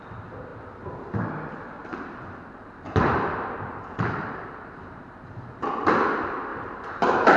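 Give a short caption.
Squash rally: the rubber ball struck by rackets and smacking off the court walls again and again, each hit echoing in the enclosed court, with short squeaks of shoes on the wooden floor.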